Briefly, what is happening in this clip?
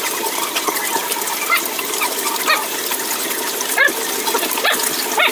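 A few short animal calls in the background.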